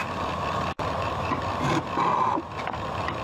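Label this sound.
wood lathe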